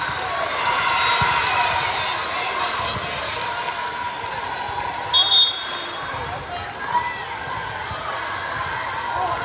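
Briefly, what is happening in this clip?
General hubbub of a busy indoor volleyball hall: many overlapping voices of players and spectators calling and chatting, with volleyballs bouncing and being hit on the courts.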